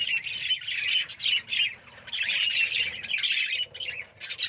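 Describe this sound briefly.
A flock of budgerigars chattering and squawking, a dense, continuous twittering with no let-up.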